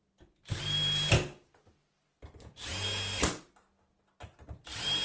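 Cordless drill-driver running in three short bursts of under a second each, each ending in a sharp click, as it drives the bolts that fasten a TV-mount wing bracket to the wall through Toggler anchors.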